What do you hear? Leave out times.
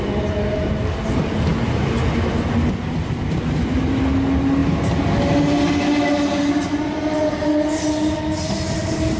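Class 455 electric multiple unit pulling away and accelerating: its traction motors give a whine that rises in pitch in several successive stages over a heavy running rumble.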